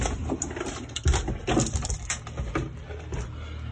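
Irregular knocks and scuffs of someone moving about on a debris-strewn basement floor, the loudest a sharp knock about a second in, over a low steady hum.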